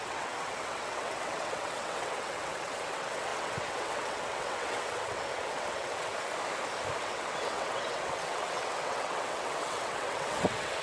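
Swollen river in spate rushing past the bank, a steady, even hiss of fast floodwater. A single sharp click comes near the end.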